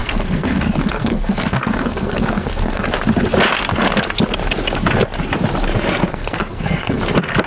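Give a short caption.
St. Croix sheep crowding a metal feed tub close to the microphone, crunching feed pellets and jostling: a dense, irregular crackle with scattered knocks.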